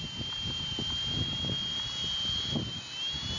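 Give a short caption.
3DR ArduCopter's brushless motors (880 kV, 10x4.5 propellers) whining as they spin up with the copter on the ground.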